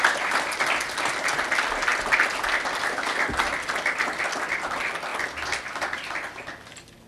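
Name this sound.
applause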